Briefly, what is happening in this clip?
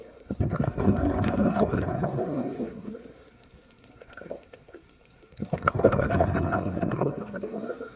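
Scuba diver breathing through a regulator underwater.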